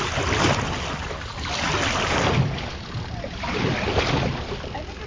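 An outrigger canoe paddle pulled through the water beside the hull to swing the boat around, a splashing swish that comes three times, about two seconds apart.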